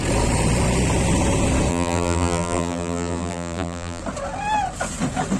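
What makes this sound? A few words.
backhoe loader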